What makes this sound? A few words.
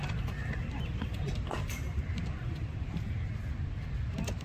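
cricket practice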